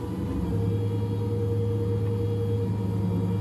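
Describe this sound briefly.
Cat 305.5E2 mini excavator's diesel engine running steadily under hydraulic load while digging, with a few short knocks.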